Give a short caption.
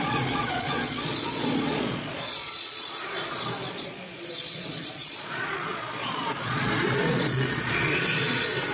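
Power drill driving screws through fiberboard ceiling panels into the steel furring frame, in several long runs of grinding with short pauses between them.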